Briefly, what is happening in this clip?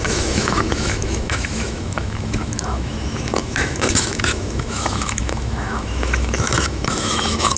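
Close-miked mouth sounds of eating yogurt from a spoon: scattered wet smacks and clicks of lips and tongue.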